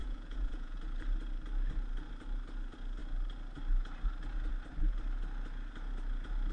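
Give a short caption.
KTM 300 EXC's two-stroke single-cylinder engine running at fairly steady, low revs while the bike rides a dirt trail, with a deep rumble underneath and a few louder knocks from the bumps.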